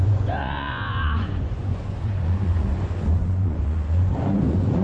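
Yamaha VX Cruiser jet ski's engine running under load while towing a boat through choppy sea, its pitch wavering, over rushing water and wind. A short warbling sound comes about half a second in.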